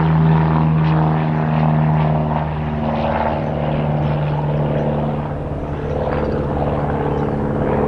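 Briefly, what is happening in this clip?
A Cessna 172S's four-cylinder Lycoming IO-360 engine and two-bladed propeller droning at climb power as the plane climbs out after takeoff, the pitch of the drone shifting slowly as it passes overhead.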